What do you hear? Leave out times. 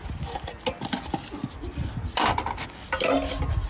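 Metal tools and a saucepan drain pan being set down on paving.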